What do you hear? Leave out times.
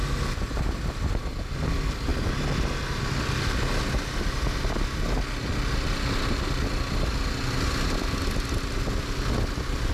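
Motorcycle engine running at a steady road speed, its even hum mixed with the rush of wind over the microphone.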